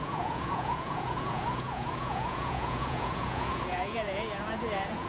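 Police vehicle siren wailing in a fast, steady up-and-down cycle about twice a second, over the steady hiss of heavy rain. Other warbling tones join in about four seconds in.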